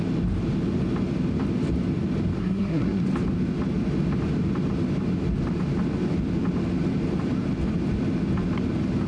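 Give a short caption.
Jet airliner cabin noise while taxiing: a steady low hum and rumble from the engines and the rolling airframe.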